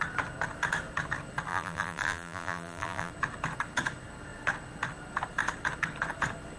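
Typing on a computer keyboard: irregular runs of key clicks, a few strokes a second, with short pauses between runs.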